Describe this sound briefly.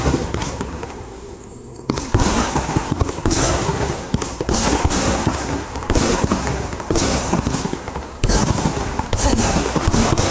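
Iskra Neon King compound firework battery firing a fast run of mixed-calibre shots that launch and burst one after another.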